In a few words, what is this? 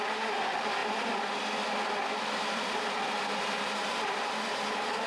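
blender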